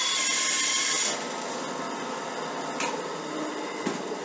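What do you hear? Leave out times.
Bandsaw running and cutting plywood, a loud steady whine with several tones.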